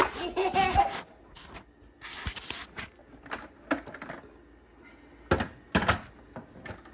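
Hard plastic blender parts knocking and clunking as a Ninja blender pitcher and its cups and lids are lifted and set down on the motor base and counter, with two loud clunks a little after the middle.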